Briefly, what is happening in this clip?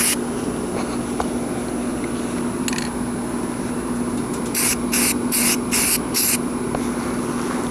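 Aerosol spray-paint can hissing in short bursts, a few quick bursts at a time in four groups, laying a coat of paint on a maul head.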